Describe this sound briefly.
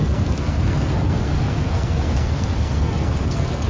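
Steady rain falling on forest foliage, with a low rumble underneath.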